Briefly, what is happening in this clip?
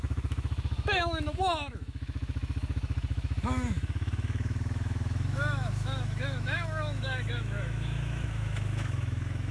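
An ATV (four-wheeler) engine running steadily at a low drone.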